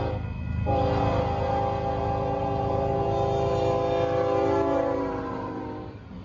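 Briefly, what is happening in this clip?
Union Pacific freight train led by five diesel locomotives, passing at speed.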